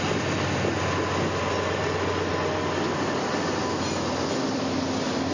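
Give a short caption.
Canadian National freight train's cars rolling by loudly, with steel wheels squealing on the rails.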